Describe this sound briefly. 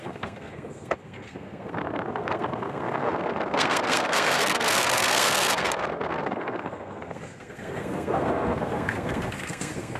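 Wind buffeting the microphone and water rushing past the hull of a sailing catamaran under way in a choppy sea.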